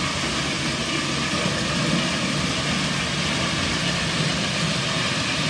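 N gauge model train running along the track with a steady running noise.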